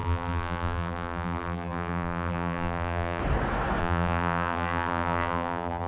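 Wind on the camera microphone and the rumble of a mountain bike rolling over dirt and grass, swelling a little louder in the middle.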